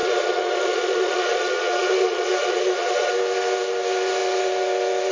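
Whistle of a Tobu Railway C11 steam locomotive blowing one long, steady blast: a chord of several tones sounding together.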